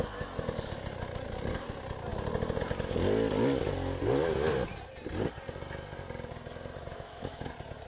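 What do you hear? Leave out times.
Dirt bike engine revved up and down in repeated blips as the rider works the bike up a rock step.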